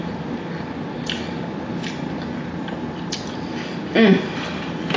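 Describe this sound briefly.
A person chewing a mouthful of spaghetti, with soft wet mouth clicks and smacks.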